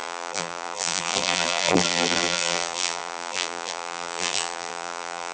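Hammer blows knocking on a freshly chainsaw-milled Douglas fir log. A few sharp knocks build into a loud, clattering wooden crash about one and a half seconds in, followed by a few lighter knocks.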